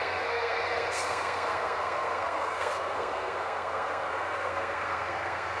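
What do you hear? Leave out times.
Airbus A380 jet engines heard from a distance as a steady, even rumble while the airliner is out of sight behind trees.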